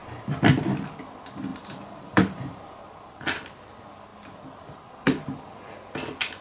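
Plastic K'nex rods and connectors clicking as they are handled and snapped together: a handful of faint, sharp clicks at uneven intervals, two in quick succession near the end.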